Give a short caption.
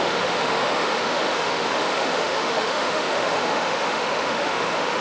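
Ocean surf breaking and washing up a sand beach, a steady rushing noise.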